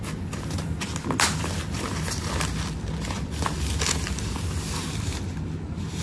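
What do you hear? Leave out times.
Clear plastic packaging crinkling and rustling as hands handle a fabric tote bag and its straps, with a few sharp clicks along the way.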